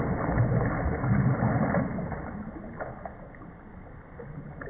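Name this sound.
water splashing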